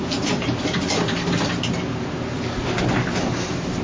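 Small tools clicking and clattering as they are picked through on a workbench, with a louder knock of handling about three seconds in.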